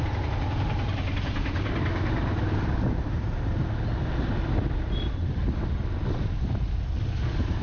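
A motorcycle on the move: a steady low rumble of engine and wind on the microphone at riding speed.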